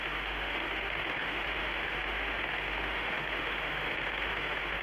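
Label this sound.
hiss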